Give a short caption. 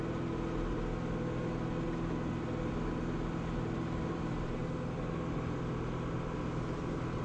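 Compact tractor engine running steadily, heard from inside the tractor's cab while it drives a rear-mounted stump grinder.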